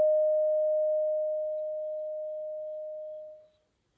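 Tibetan singing bowl, struck with a wooden mallet, ringing out on one steady tone that slowly dies away and stops shortly before the end.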